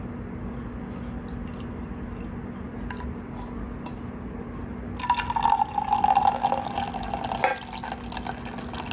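Brewed coffee poured from a glass Hario coffee server into a mug: a splashing stream for about two and a half seconds, its pitch sliding slightly down, ended by a sharp knock. Before the pour, only a few faint drips.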